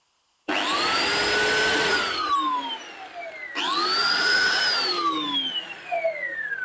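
Electric angle grinder of about 12,000 RPM driving a snail-shell blower adapter, switched on twice in short bursts. Each time the whine rises quickly as the impeller spins up, holds for about a second with a rush of air from the nozzle, then falls away as it coasts down.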